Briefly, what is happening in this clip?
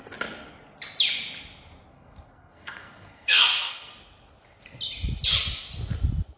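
Macaque screaming: about five short, shrill, high-pitched cries.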